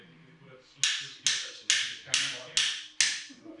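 Metal surgical mallet striking an impactor six times, about two blows a second starting about a second in, tapping a knee-replacement implant into place on the bone. Each blow is a sharp metallic tap with a brief ring.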